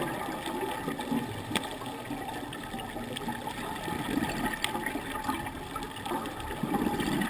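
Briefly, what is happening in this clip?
Scuba diver breathing through a regulator underwater.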